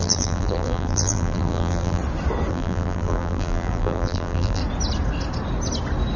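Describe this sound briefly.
A starling singing a long, continuous run of rapid chirps, clicks and short whistles, over a steady low background rumble.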